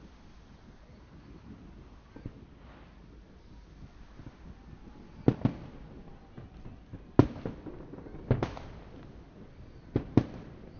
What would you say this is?
2023 New Year Celebration on Pattaya Beach with Loud Fireworks, recorded with Audio Technica USB audio interface and de-clipped with iZotope RX 8.
explosion, new-year, boom, fireworks, beach